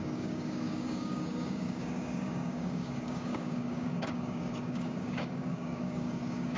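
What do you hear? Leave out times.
New Holland Kobelco E80B midi excavator's diesel engine and hydraulics running steadily under digging load.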